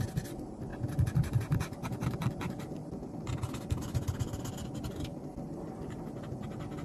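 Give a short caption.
Cotton swab scrubbing along the inside of an iPhone 12 Pro's metal frame and shields: a steady, fast scratchy rubbing with a few brief pauses.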